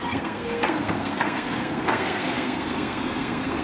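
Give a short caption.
Automated side-loader garbage truck's diesel engine running steadily as it pulls up to the curbside carts, with scattered knocks and short squeals and a hiss of air brakes.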